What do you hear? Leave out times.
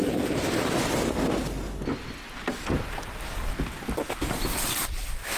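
Car tyres rolling slowly through wet snow and slush, crunching and throwing up snow, with a low rumble.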